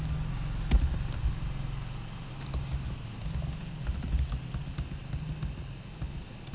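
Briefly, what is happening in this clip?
Typing on a computer keyboard: scattered key clicks.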